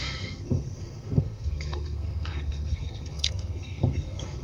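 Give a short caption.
Steady low rumble inside a car's cabin, as from its engine idling.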